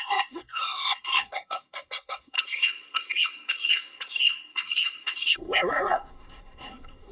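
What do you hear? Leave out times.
A string of different animal calls, one after another with short gaps between them.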